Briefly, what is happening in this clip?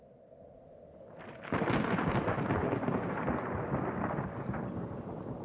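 A faint drone swells.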